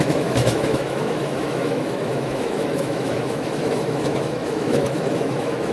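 Miniature railway train running along the track as heard from a passenger car, a steady rolling noise of wheels on rail with a few sharp clicks about half a second in.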